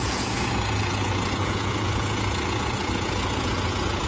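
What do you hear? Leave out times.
A 2002 John Deere 6420 tractor's diesel engine runs steadily as the tractor moves slowly.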